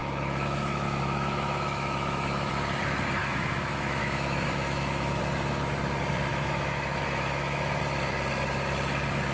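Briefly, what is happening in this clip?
Lamtrac LTR6125 forestry mulcher's diesel engine and Denis Cimaf mulching head running steadily.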